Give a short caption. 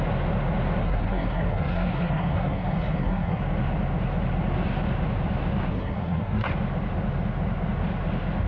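EMD SW1200 switcher's twelve-cylinder diesel running at a low, steady drone that fades gradually as the locomotive moves away.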